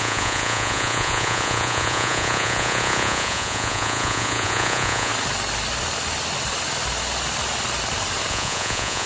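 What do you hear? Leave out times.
Inline four-cylinder, cross-plane Lego vacuum engine running on suction.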